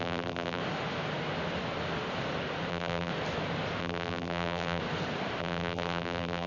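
Steady, even hiss, with a few faint crinkles of a plastic clothing bag being handled.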